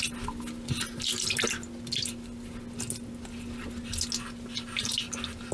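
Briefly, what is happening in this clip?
Water dripping and splashing in a bathroom sink.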